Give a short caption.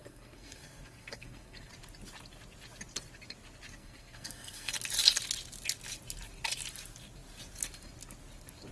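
A man chewing mouthfuls of pizza close to the microphone: irregular small wet clicks and crunches throughout.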